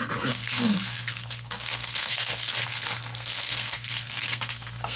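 Perfume box being opened by hand and the bottle pulled out of its packaging: the packaging rustles in quick, irregular strokes. A steady low hum runs underneath.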